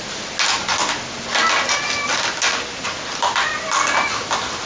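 Light clicks of plastic chess pieces being handled and set down on a glass tabletop, with rustling of the plastic bag they come from. The clicks come about half a dozen times, spread irregularly.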